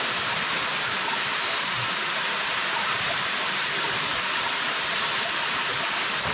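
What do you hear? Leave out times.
Steady rush of a rocky stream with a small waterfall. A few brief rustles of tent fabric and poles being handled.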